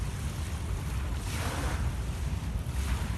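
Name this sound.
waves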